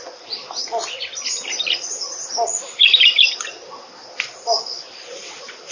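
Forest birds chirping and calling, with a loud flurry of chirps about three seconds in. Short lower calls recur every second or two over a steady high whine.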